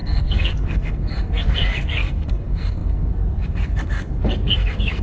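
Small songbirds calling in short, scattered chirps, several a second, some sliding quickly up or down in pitch, which the uploader takes for nightingales. A steady low rumble lies beneath.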